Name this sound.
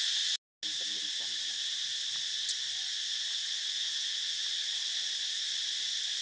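insects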